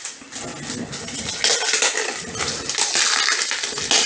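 Crackling, crinkling plastic packaging being handled and torn open, as a pack of rigid plastic card top loaders is unwrapped, with a sharp snap near the end.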